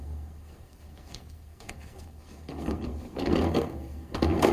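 Pliers tightening a metal washer fill-hose coupling onto the inlet valve: three short bursts of handling noise in the second half, over a faint steady low hum.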